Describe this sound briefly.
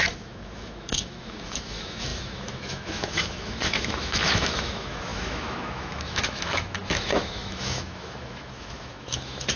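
Handling noise at a workbench: sharp plastic clicks and short rattling, scraping bursts as small screws and a clear plastic compartment parts box are handled during removal of a laptop's bottom-cover screws.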